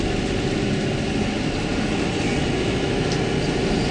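Tour bus driving, heard from inside the cabin: a steady mix of engine and road noise with no change in pace.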